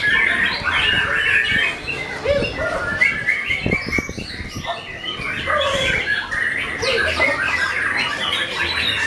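Several caged white-rumped shamas (murai batu) singing at once: a dense, overlapping chorus of quick whistled phrases and chattering calls that never lets up.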